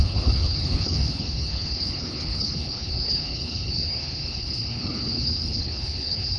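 Steady, high-pitched chorus of night insects such as crickets, with a faint low rumble beneath and one small knock about a third of half a second in.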